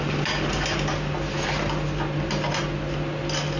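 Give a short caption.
Light clicks and taps of a small dog being tethered to a grooming arm and handled on a grooming table, over a steady low hum.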